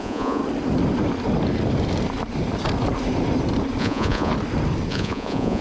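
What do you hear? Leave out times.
Mountain bike riding fast down dirt singletrack: tyres rolling over dirt, the bike clicking and clattering over bumps, and wind buffeting the microphone.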